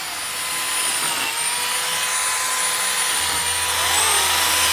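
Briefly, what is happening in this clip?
Sun Joe electric pole chain saw running with a steady motor whine as the chain cuts into tree branches. The pitch sags and recovers several times as the chain bites into the wood.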